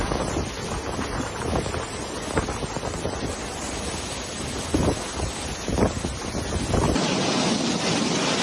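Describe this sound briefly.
Typhoon-force wind gusting and buffeting the microphone over heavy driven rain, with low rumbling gusts.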